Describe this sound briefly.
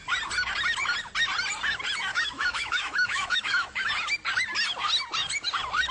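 Many animals calling at once: a dense, unbroken chorus of short, overlapping high calls, with no let-up.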